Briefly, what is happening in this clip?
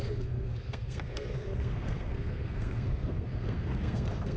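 Wind buffeting the camera microphone on a mountain bike speeding down a gravel dirt trail, with tyres crunching and the bike rattling in short knocks over stones and bumps.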